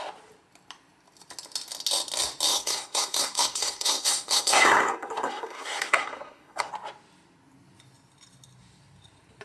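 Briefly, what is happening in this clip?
Hard plastic toy food pieces being handled: irregular knocks and clatter against a plastic cutting board and bowl, with rubbing and a few longer rasping stretches.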